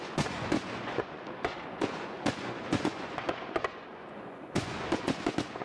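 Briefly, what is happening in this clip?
Aerial firework shells bursting in a continuous barrage.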